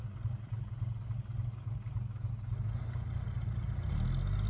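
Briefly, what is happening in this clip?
Small Komatsu crawler bulldozer's diesel engine working under load.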